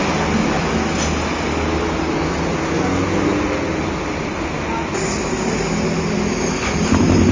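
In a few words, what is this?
motorcycle engine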